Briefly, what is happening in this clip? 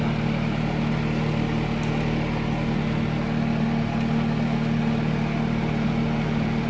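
Electric fan motor of a homemade air cooler running steadily.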